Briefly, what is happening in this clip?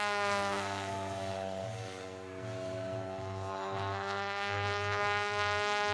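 Giant-scale RC aerobatic plane's engine and propeller running through aerobatic passes.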